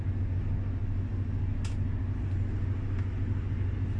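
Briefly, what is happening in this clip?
Steady low hum of a motor or machine, with a few light clicks of a spoon against a stainless steel tray.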